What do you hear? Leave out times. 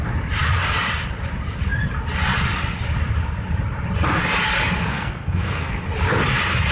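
Autorack freight cars rolling slowly past, steel wheels hissing and rubbing on the rails in waves over a low rumble.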